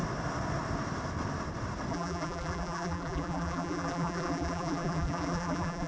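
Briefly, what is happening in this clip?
Steady rumble of motorcycle engines running, even and unbroken.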